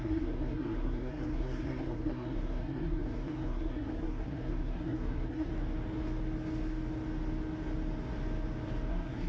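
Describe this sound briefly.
A workboat's diesel engine running steadily with a low pulsing throb.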